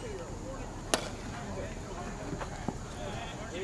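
A baseball bat hitting a ball, one sharp crack about a second in, followed by two fainter knocks, over distant voices across the field.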